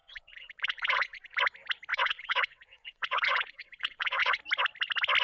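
Common quail calling over and over: quick clusters of sharp, high-pitched notes, a group about every second with short gaps between.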